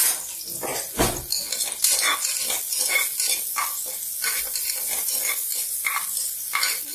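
Metal ladle scraping and clinking against the bottom of an aluminium pressure cooker while chopped onions and cumin seeds sizzle in hot ghee. One louder knock comes about one and a half seconds in.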